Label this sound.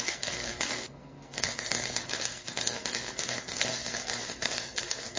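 angle grinder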